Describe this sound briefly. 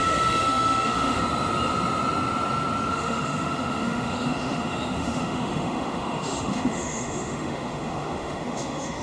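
Thameslink Class 700 electric multiple unit moving away.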